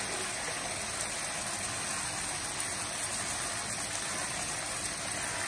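Steady, even hiss of paneer slices frying gently in olive oil in a pan over a low flame.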